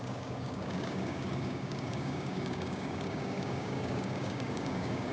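Steady rushing background noise with a low hum and faint crackle, without any speech.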